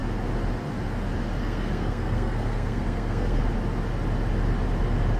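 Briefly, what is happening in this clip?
Steady hum and whir of an Aoimori Railway 701 series electric train standing at the platform.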